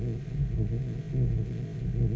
Sound effects > Other mechanisms, engines, machines
Sonido magnetico semaforo estacion de control Montevideo
The artist captures the electromagnetic sound of a trafic light control box in the old city of Montevideo. Recorded with a homemade electromagnetic microphone. plunger in a basement with reverb.